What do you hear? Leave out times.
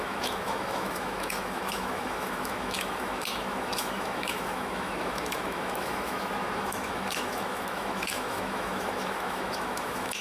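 Close-miked eating sounds of a man eating mutton curry and rice by hand.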